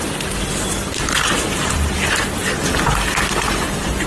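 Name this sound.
slime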